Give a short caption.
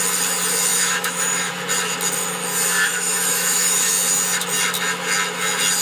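Wood lathe running with a parting tool cutting into a spinning wooden blank: a steady motor hum under the scraping hiss of the cut, with a few brief sharper scrapes. The cut is sizing the recess that holds the slate of a pot-style turkey friction call.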